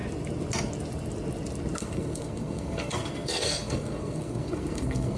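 A metal skimmer clinks against a stainless steel stockpot while it lifts pieces out of the boiling broth, over the steady bubbling of the pot. There are a few light knocks, and a louder clatter about three seconds in.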